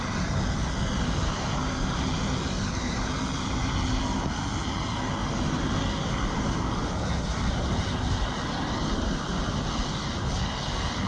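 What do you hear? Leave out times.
Loud, steady roar of a burning propane tank's fire mixed with the rushing of a fire hose stream played onto it.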